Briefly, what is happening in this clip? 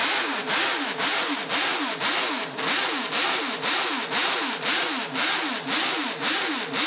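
Honda RC166 250 cc inline-six four-stroke racing engine running on the stand.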